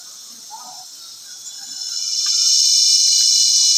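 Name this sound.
insect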